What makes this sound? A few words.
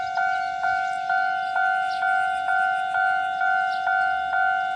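level crossing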